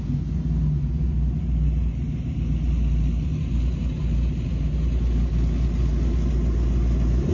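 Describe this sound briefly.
Twin Mercury Racing 1350 dual-cal twin-turbocharged V8 marine engines starting up.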